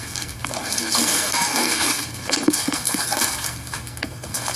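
Plastic packaging being picked at and pulled open by hand: light crinkling with a few sharp snaps, the loudest about two and a half seconds in and another a little after four seconds.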